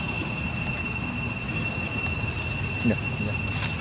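Steady high-pitched insect drone, a continuous whine at two pitches, over a low background rumble. A brief voice-like sound comes about three seconds in.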